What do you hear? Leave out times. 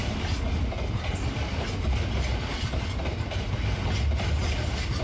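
A Class 60 diesel locomotive running past with wagons, steady and loud with wheel and rail noise.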